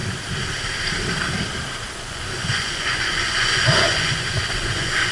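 Skis hissing as they slide over snow, with wind rumbling on the microphone. The hiss grows about two and a half seconds in, and there is a single knock about three and a half seconds in.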